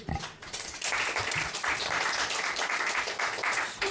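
Audience and panel applauding, starting about a second in as a dense crackle of many hands clapping.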